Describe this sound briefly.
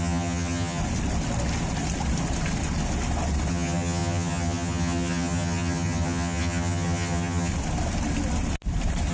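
Spring water pouring from a spout in a stone wall and splashing onto a heap of rocks, a steady trickling splash.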